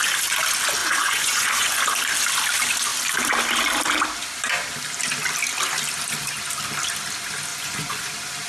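Cold tap water running into a pot of boiled chickpeas in a stainless steel sink while hands rub and squeeze them to slough off the skins, with busy splashing and sloshing. About four and a half seconds in it drops to a quieter, steady trickle as the water is poured off.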